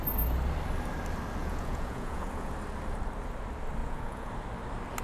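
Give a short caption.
City traffic noise heard from a moving electric bike.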